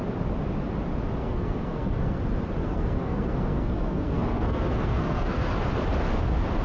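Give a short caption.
Mediterranean surf breaking and washing ashore in a steady wash of noise, with wind rumbling on the microphone.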